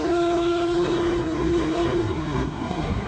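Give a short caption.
RIDGID wet/dry shop vacuum running in blow mode: a steady motor whine with rushing air as it blows through a long PVC pipe extension to clear leaves out of a roof gutter.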